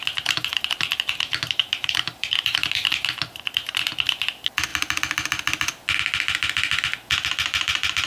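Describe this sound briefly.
Continuous fast typing on an Odin Aurora65 mechanical keyboard with a carbon fiber plate and lubed NK Cream switches: a dense run of key clacks.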